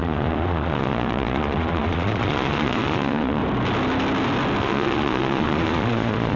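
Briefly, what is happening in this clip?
Very loud, continuous heavy engine noise from trucks in a decibel contest, a steady low drone whose pitch shifts up and down in steps.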